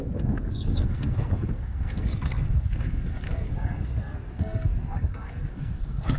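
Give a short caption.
Wind rumbling on the microphone over water lapping against a plastic fishing kayak's hull, with scattered knocks and clicks.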